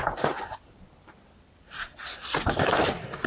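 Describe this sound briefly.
Pages of a large hardcover picture book being opened and turned.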